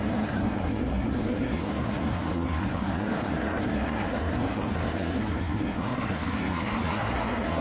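Stadium crowd noise from the stands: a steady din of many voices, with a voice briefly standing out about halfway through.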